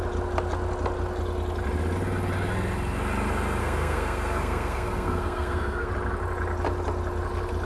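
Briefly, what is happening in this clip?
Can-Am Renegade 1000 XMR ATV's V-twin engine running at trail speed, its pitch rising and falling a few times as the throttle is worked, with a steady whine under it.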